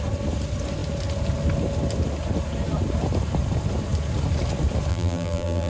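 Fishing trawler's machinery running, a steady low drone with a steady mid-pitched whine over it and a few faint ticks.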